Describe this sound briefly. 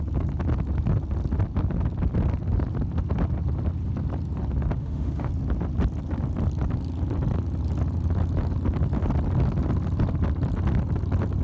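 Motorcycle engine running at road speed, heard from the bike itself under heavy wind buffeting on the microphone.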